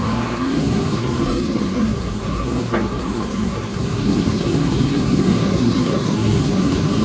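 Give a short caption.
Hydraulic scrap-iron baler's power unit running with a steady hum.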